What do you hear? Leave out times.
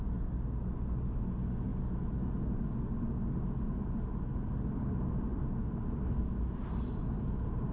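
Porsche 911's flat-six engine running steadily on the road, with tyre and road noise.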